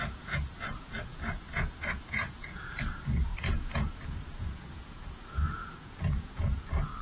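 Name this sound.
woodworking handwork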